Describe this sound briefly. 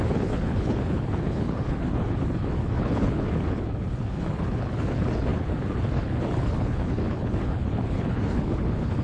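Steady low rumble of wind and road noise from a car driving at speed.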